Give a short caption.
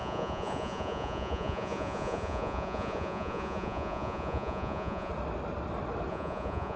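Metrorail subway train of 1987 Breda 3000-series cars running on the track, heard from on board: a steady rumble with thin high squealing tones from the wheels.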